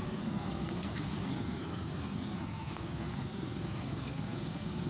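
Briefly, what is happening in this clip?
Insect chorus: a faint, steady, high-pitched buzz that holds without a break.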